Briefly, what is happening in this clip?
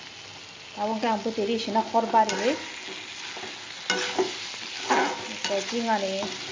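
Slotted metal spatula stirring and scraping food in a steel kadai, the scrapes squealing in wavering pitches, with clicks of the spatula against the pan over a steady frying sizzle.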